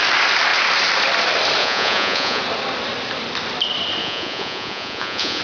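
Spectators applauding, fading away over the first two or three seconds. Then a few sharp clicks of a table tennis ball struck and bouncing on the table, two of them with a short high ping.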